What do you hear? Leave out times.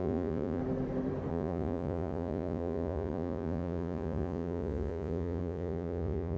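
A steady low droning rumble with a few held tones in it, even in level.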